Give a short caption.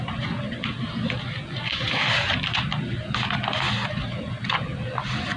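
A sheet of paper rustling and crackling in the hands as it is creased and folded into a paper airplane, with irregular small crinkles and clicks.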